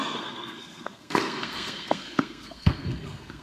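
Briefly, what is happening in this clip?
Tennis balls being struck by racquets and bouncing on the hard court: about ten sharp pops at irregular intervals, each echoing through the indoor court hall. A few brief high squeaks sound among them.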